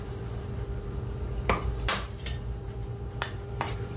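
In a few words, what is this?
rooster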